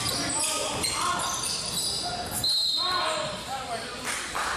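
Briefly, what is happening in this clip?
Basketball game play in an echoing gym: a ball dribbled on a hardwood court, sneakers squeaking, and players and spectators calling out.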